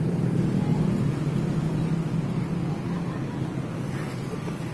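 Steady low rumble of motor traffic, with a running engine's hum and no sharp events.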